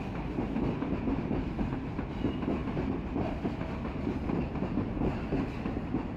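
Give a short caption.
A loaded freight train of Eaos open wagons rolling past, the wheels clattering over the track with a steady rumble and many irregular clicks.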